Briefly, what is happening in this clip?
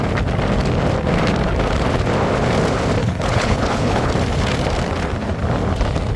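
Strong wind buffeting the microphone without letup, over the wash of waves breaking on a shingle beach.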